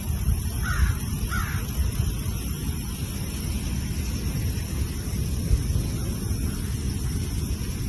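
A bird gives two short calls in quick succession about a second in, over a steady low rumble.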